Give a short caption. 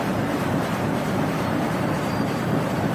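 High-speed four-colour printer slotter die cutter with waste removal running, a loud steady mechanical clatter with a faint high whine that wavers in pitch.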